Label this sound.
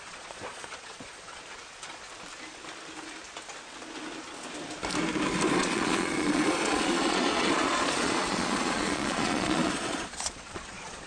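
rake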